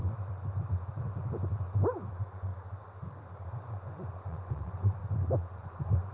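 Ultrasonic fetal Doppler's loudspeaker playing a fetal heartbeat as a fast, even pulse, with a few brief louder swishes, the loudest near the end.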